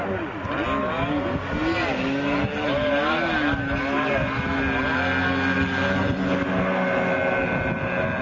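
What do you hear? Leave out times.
Stand-up jet ski engine revving up and down over and over as the craft carves turns, its pitch rising and falling in repeated swoops over a hiss of water spray.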